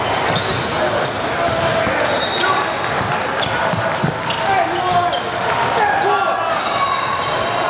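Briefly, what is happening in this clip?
Indoor basketball gym during a game: a ball bouncing on the hardwood court, overlapping voices of players and spectators echoing in the large hall, and short high squeaks scattered throughout.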